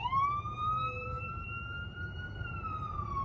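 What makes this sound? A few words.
fire engine siren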